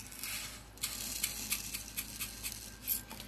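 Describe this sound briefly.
Resin diamond-painting drills poured into a plastic sorting tray.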